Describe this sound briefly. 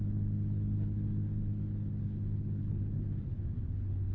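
Nissan Skyline R32 GT-R's RB26DETT twin-turbo straight-six heard from inside the cabin while driving, running at a steady note.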